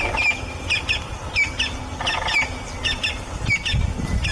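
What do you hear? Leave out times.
Campo flicker calling: several quick runs of sharp, high notes, with pauses between the runs.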